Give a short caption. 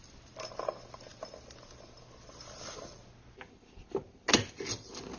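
Glass jars and small brass lighter parts clinking and clattering as they are handled, with sand pouring into a glass jar with a hiss.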